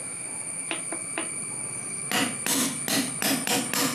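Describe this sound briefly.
A wooden stick tapping the spring-loaded striker pin of a homemade brass air-gun valve. Two faint taps come first.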